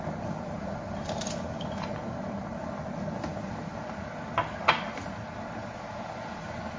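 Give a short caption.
Black soybeans boiling in an enamel pot on an induction cooktop, a steady bubbling over the hob's fan hum.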